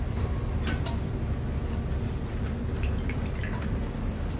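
A knife scraping the scales off a goatfish on a leaf: a few sharp, scratchy clicks, the clearest about a second in and again near three seconds, over a steady background hiss.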